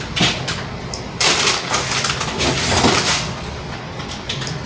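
Seafood and sauce sizzling in a wok over a gas flame, with louder noisy bursts about one and a half seconds in and again near three seconds.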